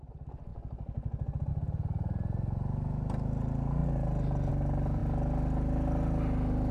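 Motorcycle engine pulling up a steep mountain road: slow, pulsing beats at first, then the revs rise over the next few seconds and hold steady.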